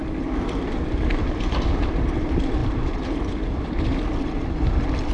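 Steady wind rumble on a GoPro microphone while riding a road bike, with a few faint ticks over it.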